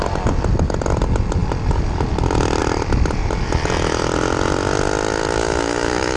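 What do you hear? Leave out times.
Small two-stroke engine of a motorized bicycle running under way.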